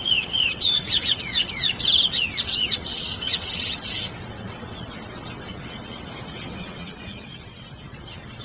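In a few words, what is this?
seed finch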